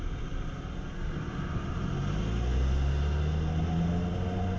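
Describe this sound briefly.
Sport motorcycle engine ridden through traffic, its pitch climbing and falling repeatedly as it revs and shifts through the gears, over steady wind and road noise.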